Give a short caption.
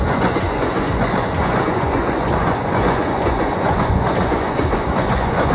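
Electric commuter train passing close by on the line beside the path, its wheels clattering over the rails in a steady run of clicks and knocks over the rolling noise.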